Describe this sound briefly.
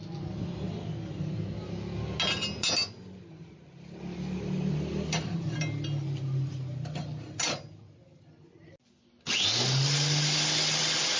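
Several sharp metallic clanks from a steel circular saw blade being handled.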